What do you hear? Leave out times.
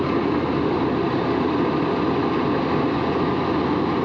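Kubota combine harvester running steadily while cutting rice: a continuous engine and machinery drone that does not let up.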